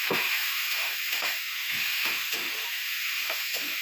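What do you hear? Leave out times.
Greens and potato pieces sizzling in hot oil in a metal karai (wok), with a spatula scraping and knocking against the pan as they are stirred, giving many short irregular clicks over the steady frying hiss.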